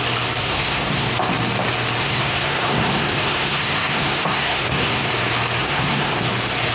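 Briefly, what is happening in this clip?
Oil sizzling steadily as tomato pieces, green chillies and garlic-ginger paste fry in a non-stick pot, with a wooden spoon stirring through them and knocking lightly against the pot a few times.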